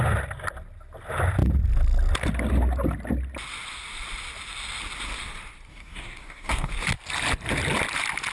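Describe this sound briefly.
Churning, rushing water with a heavy low rumble of water and wind buffeting a camera's microphone, followed later by a quick run of splashes before it fades.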